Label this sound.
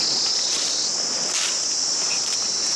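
insects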